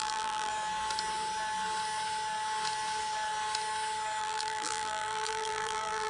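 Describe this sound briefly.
Battery-operated plastic fish toy running: a steady whine from its small motor and gears, with a lower tone pulsing on and off and scattered sharp plastic clicks.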